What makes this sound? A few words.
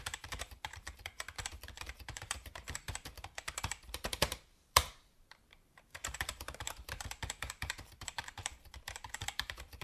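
clicking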